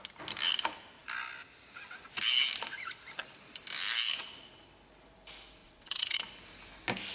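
A hand ratchet with a 27 mm socket clicking in several short bursts a second or two apart as its handle is swung back and forth, loosening a plastic oil filter housing cap.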